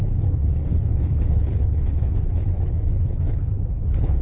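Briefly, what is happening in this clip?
Steady low rumble of engine and tyres, heard from inside the cab of a Fiat van driving at speed through a road tunnel.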